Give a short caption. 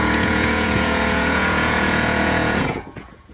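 Handheld electric paddle mixer running steadily at one speed, blending shaving-cream-thick foam into cement slurry to make aircrete.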